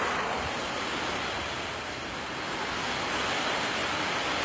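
Loud, steady roar of tornado-storm wind blowing across a phone's microphone.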